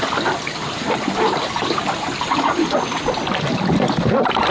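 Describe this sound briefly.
Water splashing and pouring.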